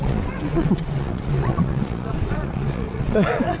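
Several people chatting and calling out in the background, over a steady low rumble of wind on the microphone.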